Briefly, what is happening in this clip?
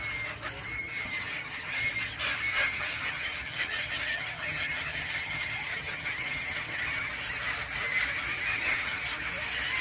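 A large flock of gulls calling constantly, many overlapping harsh cries.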